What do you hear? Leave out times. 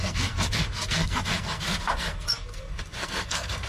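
Hand pruning saw cutting through a tree branch in quick, even back-and-forth strokes.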